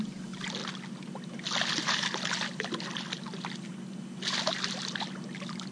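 Hooked bluefish thrashing at the surface beside the boat, splashing in several short bursts over a steady low hum.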